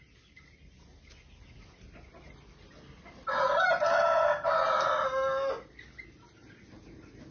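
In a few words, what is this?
rooster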